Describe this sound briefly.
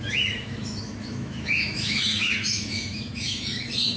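A colony flock of about a hundred cockatiels chirping and squawking, many short calls overlapping without pause.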